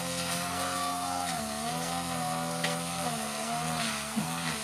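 A small engine running steadily in the background, its pitch wavering slightly up and down every second or so.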